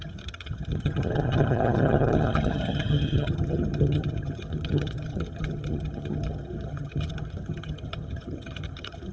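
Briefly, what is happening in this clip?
A scuba diver's regulator exhaling underwater.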